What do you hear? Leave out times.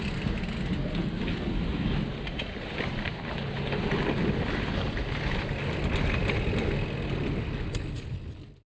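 Wind buffeting the microphone of a bicycle rider's chest-mounted camera, over the rumble of bicycle tyres rolling on a village lane, with faint clicks and rattles.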